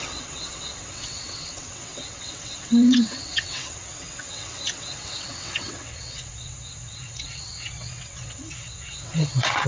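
Crickets and other insects trilling steadily, with short repeated chirps over a high continuous drone. A brief low sound comes about a third of the way in, and a single sharp click, the loudest sound, comes near the end.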